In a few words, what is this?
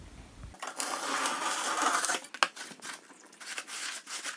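trowel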